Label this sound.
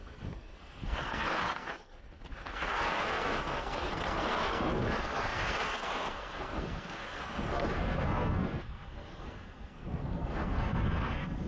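skis on snow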